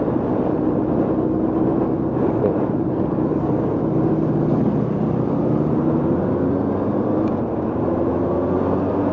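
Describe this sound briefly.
Motorcycle engine under way, its note rising in a series of short climbs, falling away.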